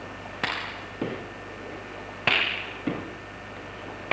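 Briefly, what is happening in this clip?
Karate gi snapping sharply with fast strikes during a kata.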